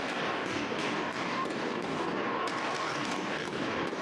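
Dense barrage of aerial fireworks: a continuous crackle with frequent sharp bangs. A steady whistle holds for about a second and a half in the middle.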